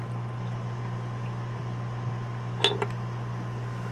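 Steady low background hum, with a faint click just after the start and one short, sharper tap near the three-second mark as a glass mug of beer is handled.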